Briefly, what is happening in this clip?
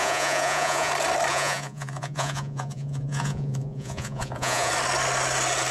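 Walking edger scraping along the edge of wet concrete and the old slab.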